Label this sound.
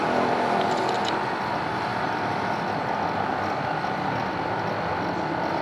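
traffic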